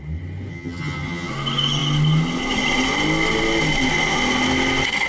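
Car engine accelerating hard, its pitch climbing, falling back at a gear change about two and a half seconds in, then climbing again. Heard from a camera mounted on the car's bonnet.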